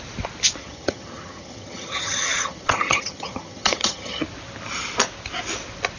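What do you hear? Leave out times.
Scattered faint clicks and taps of hands meeting and brushing while signing.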